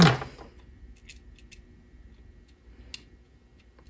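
A brief voice sound at the start, then a few faint small clicks and ticks of a small screwdriver and plastic packaging being handled and set down on a tabletop, with one sharper click at the very end.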